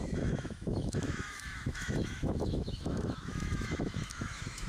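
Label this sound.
crow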